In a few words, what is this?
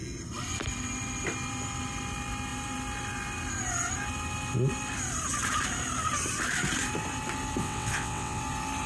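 brushless motor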